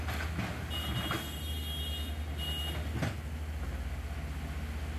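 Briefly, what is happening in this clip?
Diesel engines of two tracked excavators, a Komatsu PC130 and a Hitachi, running steadily with a deep drone as they work boulders in a rushing river.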